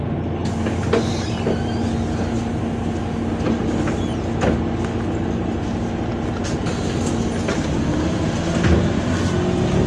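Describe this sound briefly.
Inside a MAZ 203 city bus pulling away and accelerating: the engine hum grows louder and a drivetrain whine climbs in pitch, drops back and climbs again several times as the bus shifts up through its gears. Occasional rattles and knocks come from the cabin.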